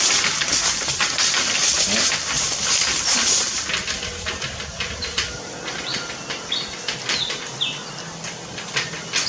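Crackling rustle of dry leaf litter underfoot, louder in the first half, with several short high bird chirps in the second half.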